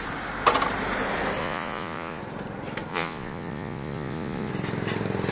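Kawasaki Ninja ZX-25R's 250 cc inline-four engine idling as the bike comes to a stop in neutral, its note settling and growing a little louder in the second half. A sharp click about half a second in and another about two and a half seconds in.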